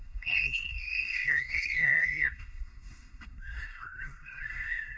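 Whistling in two long, high, wavering notes, each drawn out for about two seconds and sliding up and down a little in pitch. The first is the loudest.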